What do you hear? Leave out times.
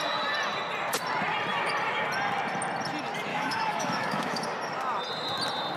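Basketball game sounds: a ball bouncing on a hardwood court, sneakers squeaking at moments, and players and spectators calling out throughout.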